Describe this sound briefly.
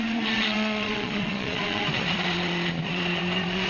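Onboard sound of a Toyota Corolla Super TC 2000 race car's engine running hard on track.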